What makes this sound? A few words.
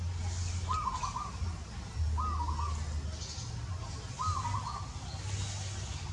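bird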